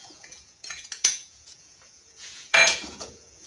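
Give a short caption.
Metal spoon and stainless bowls clinking against a stainless-steel saucepan as salt and small jurubeba berries are tipped into the heating water. Several sharp clinks come first.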